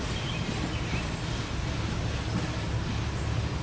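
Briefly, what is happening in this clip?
Steady low rumble of the Denton Farm Park No.9 steam train's cars rolling away along the track.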